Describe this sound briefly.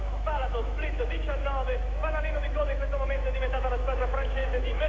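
Several voices talking at once in the background, with no single clear speaker, over a steady low hum.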